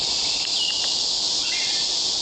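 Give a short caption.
Outdoor forest ambience.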